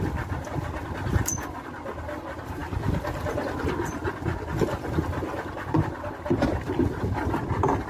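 Uneven rumbling noise of wind and water on an open fishing boat at sea, with a few sharp knocks; the loudest knock comes about six seconds in.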